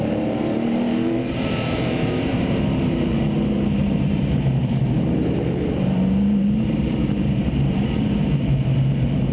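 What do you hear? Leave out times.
Race car engine heard from inside the cockpit, running hard on track.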